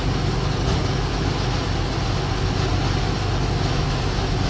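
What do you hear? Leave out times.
Steady low mechanical hum under a hiss, with no distinct knocks or clicks.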